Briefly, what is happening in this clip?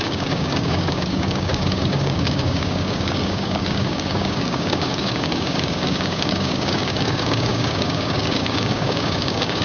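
Steady rain falling throughout.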